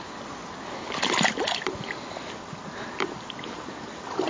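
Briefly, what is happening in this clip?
Boots wading through shallow water, splashing and sloshing with each step. There are a handful of splashes.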